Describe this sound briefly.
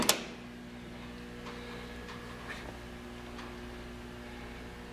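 Car door being opened: a quick run of sharp clicks and clunks from the door handle and latch.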